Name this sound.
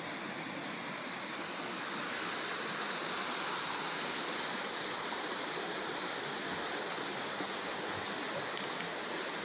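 river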